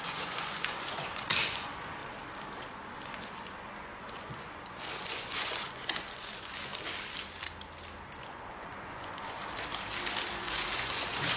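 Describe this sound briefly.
Clear plastic bags of diamond-painting drills crinkling and rustling as they are handled and packed together with the inventory sheet.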